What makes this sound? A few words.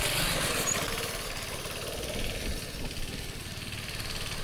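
go-kart engine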